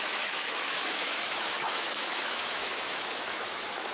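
Small waterfall pouring over rocks into a shallow stream: a steady rushing, splashing hiss, a little softer near the end.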